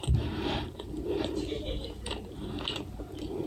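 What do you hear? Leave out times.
Close-up chewing of a fried flounder sandwich with the mouth closed.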